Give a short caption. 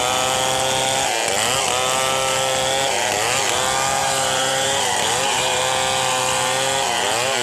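Several large two-stroke chainsaws, among them a Stihl 070, running together under load while ripping logs lengthwise into planks. Their engine pitches overlap and waver up and down as the cuts bite and ease.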